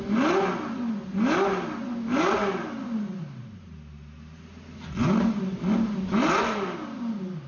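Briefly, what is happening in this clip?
2008 Lamborghini Gallardo V10 with a titanium X-pipe exhaust, revved from idle in about seven quick throttle blips, each rising and falling back.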